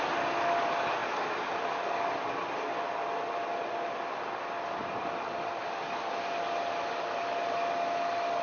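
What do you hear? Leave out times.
Hitachinaka Seaside Railway single-car diesel railcar idling at a station platform.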